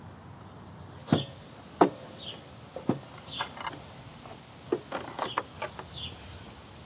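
A ratcheting wrench tightening a bolt through the wooden corner block of a table's apron, giving a few scattered sharp clicks and knocks of metal on wood. A bird chirps several times in short high notes.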